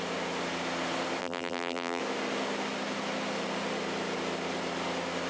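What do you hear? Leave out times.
Beechcraft Queen Air's twin piston engines and propellers running steadily in descent, heard inside the cockpit as an even drone with several steady low tones.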